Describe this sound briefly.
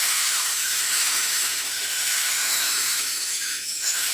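A handheld heat tool blasting heat onto a corn cob and scorching the kernels.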